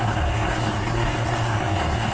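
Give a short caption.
Small crawler bulldozer's engine running steadily as it pushes sand.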